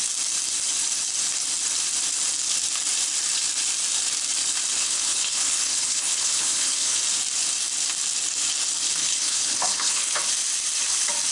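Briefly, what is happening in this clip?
Sliced red onions frying in hot oil in a stainless steel pan: a steady, loud sizzle.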